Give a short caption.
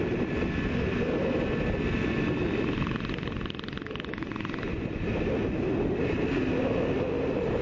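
Yamaha RD400 two-stroke parallel twin running under way, its exhaust heard from the rider's chin-mounted helmet camera together with the rush of riding wind.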